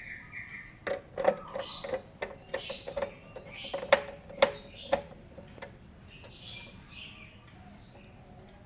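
Hand screwdriver driving small screws into an audio mixer's metal back cover: a run of light metal clicks and faint squeaks, with three sharper clicks about halfway through.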